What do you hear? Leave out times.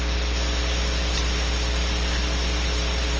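Steady electrical mains hum with a faint hiss.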